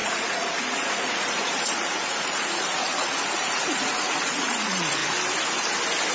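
Muddy floodwater rushing steadily past, a river swollen by heavy rain, with one sharp click about one and a half seconds in.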